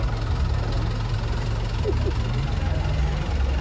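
A truck engine idling steadily with a low hum.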